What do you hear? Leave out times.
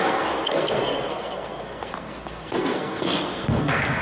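Tennis play on an indoor hard court.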